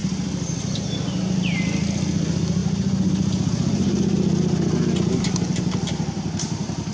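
A small vehicle engine running with a fast, even pulse, growing louder to about halfway and then fading, as of a motorbike passing by.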